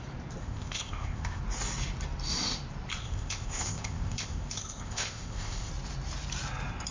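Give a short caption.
Close-up chewing and wet mouth sounds of eating fish and rice, with frequent short clicks of wooden chopsticks against a ceramic bowl, over a low steady hum.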